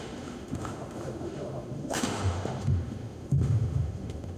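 Badminton racket strings striking a shuttlecock in a rally, three sharp hits about two and a half seconds apart, the middle one the loudest and ringing briefly in the hall. Low thuds of players' footwork on the court come between the hits.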